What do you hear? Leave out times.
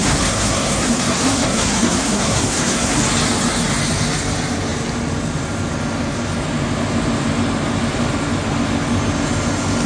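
HüllerHille NBH 170 CNC machining center running steadily while its roughing head rough-bores a hole at about 200 rpm under flood coolant, with a steady low hum and the hiss of coolant spraying.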